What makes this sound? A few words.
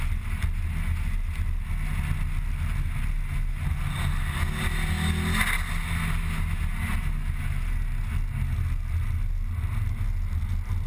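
car engine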